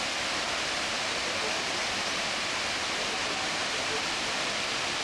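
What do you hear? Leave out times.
Shiraito Falls, a wide curtain of many thin falls dropping into a plunge pool: a steady, even rush of falling water.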